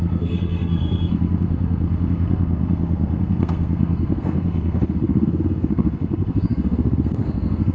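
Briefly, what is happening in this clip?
2020 Honda Rebel 500's 471 cc parallel-twin engine running through an aftermarket full-system exhaust while the bike is ridden at a steady cruise.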